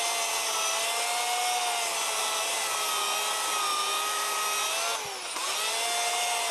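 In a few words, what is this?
electric chainsaw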